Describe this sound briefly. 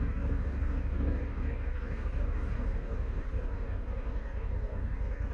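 Honda Africa Twin's 1084 cc parallel-twin engine running steadily as the motorcycle rides along, with a deep low rumble.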